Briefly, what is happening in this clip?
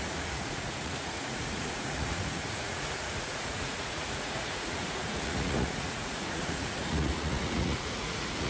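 A high-volume waterfall close by: a loud, steady rush of heavily falling water, the fall in full spate. Low, uneven rumbles come now and then from gusting wind buffeting the microphone.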